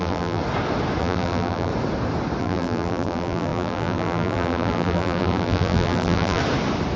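Sea surf breaking and washing on a beach in a steady roar, with wind buffeting the microphone.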